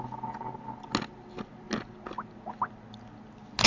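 A few faint clicks and small squeaky sounds, then, near the end, a sudden loud crinkling rustle of a Cheetos snack bag being handled as a cat noses at it.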